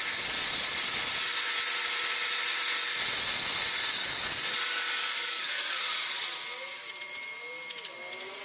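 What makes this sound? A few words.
bandsaw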